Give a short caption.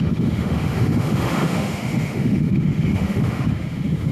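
Sea waves washing against the shore, mixed with wind buffeting the microphone.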